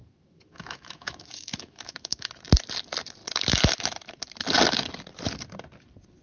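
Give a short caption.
Foil wrapper of a baseball card pack being torn open and crinkled.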